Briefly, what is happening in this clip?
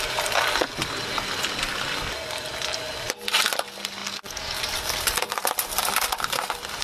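A car tyre crushing a series of small objects one after another, with cracks, snaps and crunches and several stretches of steady hissing noise between them.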